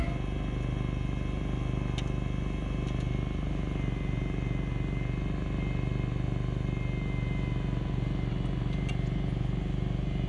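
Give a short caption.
Skid steer snow blower running through deep snow on a Kubota SVL95 diesel track loader.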